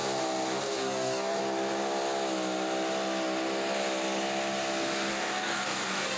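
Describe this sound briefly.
Mini modified pulling tractor's engine at full throttle on a pull.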